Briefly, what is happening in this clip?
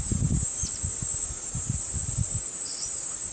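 Steady high chirring of insects such as crickets.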